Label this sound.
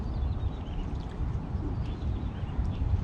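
bird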